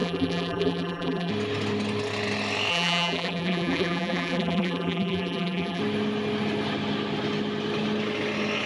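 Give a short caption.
Caterpillar D6R XL crawler bulldozer's diesel engine running steadily under load as it pushes soil and brush, with brief higher hissing now and then.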